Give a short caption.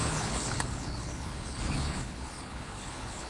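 A large flock of European starlings calling all at once overhead: a dense, continuous din of high chattering chirps and whistles that swells and fades as the flock moves, over a low rumble of traffic.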